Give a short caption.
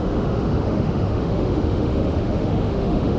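Steady rushing noise of a fast river current running over rocks below a dam.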